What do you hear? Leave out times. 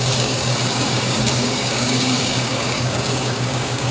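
Faucet running a steady stream of water into a stainless steel sink and over a metal mesh strainer.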